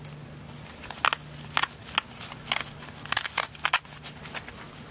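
Irregular clicks and crackles of a folding fabric solar panel being handled as its end-pocket flap is opened.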